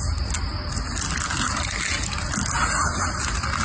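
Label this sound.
spray can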